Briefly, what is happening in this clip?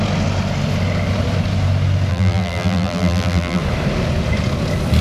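Heavy vehicle engine running steadily with a deep hum.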